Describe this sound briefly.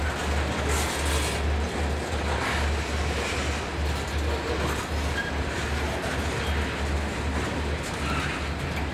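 Freight train's cars (covered hoppers, boxcars and tank cars) rolling past close by: a steady deep rumble with scattered wheel clicks over the rail joints.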